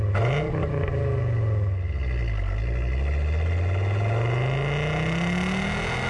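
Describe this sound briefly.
Audi Cabriolet 2.3E's inline five-cylinder engine heard right at its twin tailpipes, pulling hard.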